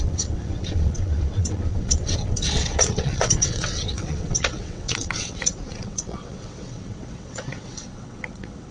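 Inside a vehicle on a bumpy sand track: low rumble of the vehicle moving, with clicks and rattles in the cabin, the sharpest two about three seconds in. The rumble fades as the vehicle rolls to a stop.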